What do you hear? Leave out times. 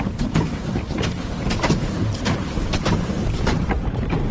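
Wind buffeting the camera microphone on a swan pedal boat, a steady low rumble with many short knocks and splashes from the boat on the water.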